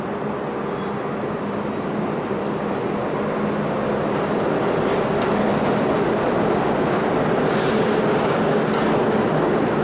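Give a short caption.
R32 subway train pulling out of an underground station.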